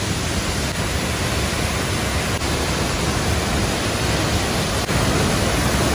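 Waterfall rushing steadily, growing a little louder over the few seconds.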